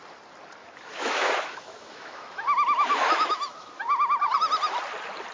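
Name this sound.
waves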